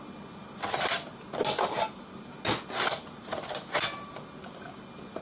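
Irregular sharp clicks and clacks, some in quick pairs, over about three seconds, starting about half a second in.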